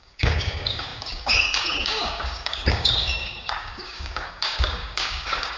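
Table tennis rally: clicks of the ball off bats and table, rubber soles squeaking on the court floor, and several heavy thuds of footwork. It starts suddenly a little under half a second in.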